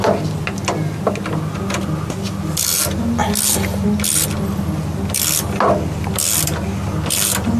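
Ratchet clicking in short strokes, about one a second, as the generator's positive power cable is secured, with a few light handling clicks near the start.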